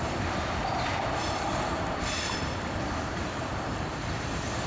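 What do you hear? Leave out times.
Freight train tank cars rolling by on jointed siding rail, wheels clicking over the rail joints with a thin wheel squeal at times. The noise fades slowly as the cars move away.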